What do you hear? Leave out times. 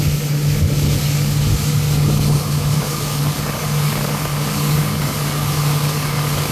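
Pontoon boat's motor running at a steady cruise, a constant low drone, over a continuous hiss of water rushing and splashing along the hull and wind across the microphone.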